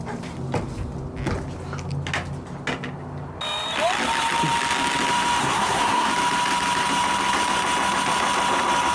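A few light clicks and knocks, then an electric drill motor spins up with a rising whine and runs steadily at one pitch for about five seconds before stopping, while screws are driven into the wall for a camera mount.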